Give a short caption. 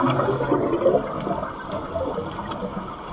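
Scuba diver breathing through a regulator underwater.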